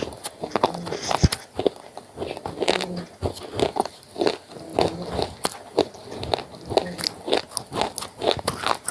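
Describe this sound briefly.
Close-miked crunching as a chunk of baked clay ('Punjabi mitti') mixed with slate pencil pieces is bitten and chewed.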